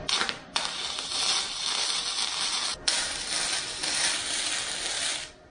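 Wire-feed arc welder welding steel strut channel and square tube, its arc crackling and hissing steadily. After a short first burst, it runs in two long passes with a brief break about two and a half seconds in, and it stops shortly before the end.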